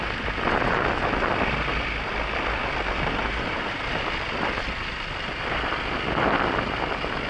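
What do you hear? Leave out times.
Wind buffeting a helmet-mounted camera's microphone in uneven gusts, over the low, steady running of a trail motorcycle's engine.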